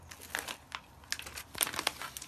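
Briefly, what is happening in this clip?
A tan plastic MRE ration pouch crinkling and crackling as it is handled, in irregular clusters of sharp crackles.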